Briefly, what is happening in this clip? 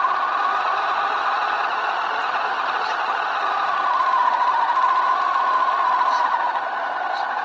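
Electric motor and gearbox of a WLtoys 10428 RC truck whining as it drives over dirt, the pitch rising and falling with the throttle over a steady higher tone.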